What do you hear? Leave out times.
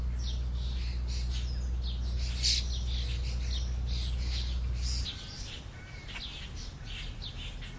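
Many birds chirping and calling, short high calls repeated over and over.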